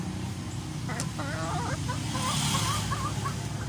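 Chicken clucking in a run of short, wavering calls, starting about a second in, over a low steady hum.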